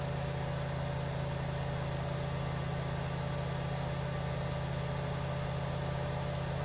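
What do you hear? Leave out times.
Steady low electrical hum with even background hiss and a faint steady tone.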